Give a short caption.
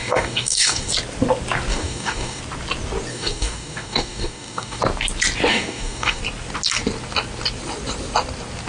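Close-miked chewing of pork belly adobo and rice, with a steady run of irregular sharp wet mouth clicks and smacks.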